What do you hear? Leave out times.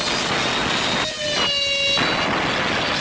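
CNC router spindle running with a steady high whine while the bit routes into an MDF board, over a harsh scraping cutting noise. The whine wavers in pitch and drops out several times, giving way to longer rasping stretches of cutting. A lower steady hum comes first.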